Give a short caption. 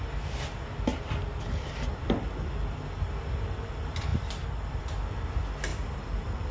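Scattered light clicks and knocks of kitchen work, about eight at uneven intervals, over a steady low hum.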